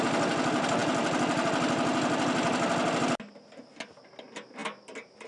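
Homemade bandsaw sawmill running, its 13 HP engine and band blade going with a rapid, even rhythm; the sound cuts off abruptly about three seconds in. Quieter light clicks and knocks follow over a faint steady high whine.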